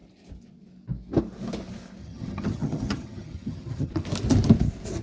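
Large cardboard box being handled: rustling and scraping of the cardboard with several knocks, loudest near the end.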